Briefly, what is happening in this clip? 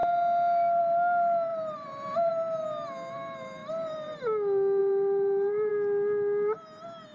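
Gray wolf howling.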